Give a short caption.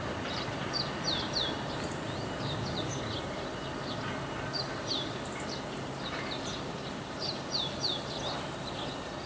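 Small bird calling over and over.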